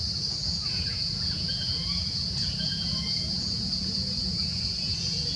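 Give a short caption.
Steady high-pitched drone of insects, with scattered short bird chirps over it and a low steady rumble underneath.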